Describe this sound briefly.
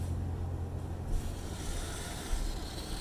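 Black Sharpie marker rubbing and scratching on watercolor paper: an uneven, faint hiss as leaves are drawn.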